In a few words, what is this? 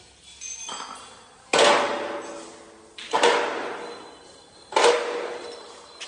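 metal wheel hub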